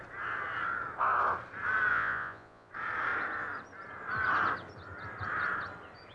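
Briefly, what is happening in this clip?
Rooks cawing: a continuous run of repeated caws, many close together or overlapping.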